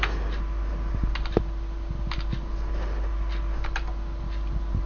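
Computer keyboard keys being typed in short, irregular clusters of clicks, over a faint steady hum.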